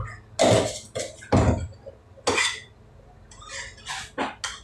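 Kitchen utensils and dishes knocking and clinking on a counter: several separate sharp clatters, then a quicker run of lighter clinks near the end.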